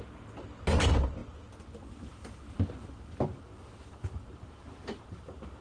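A camper's interior door knocking shut with a loud thud about a second in, followed by a few faint clicks.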